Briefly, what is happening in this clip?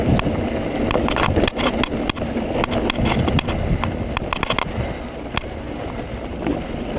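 Ibis Mojo full-suspension mountain bike riding down a dry dirt trail: a steady rumble of tyres on loose dirt and gravel, with wind on the microphone and frequent sharp clicks and rattles.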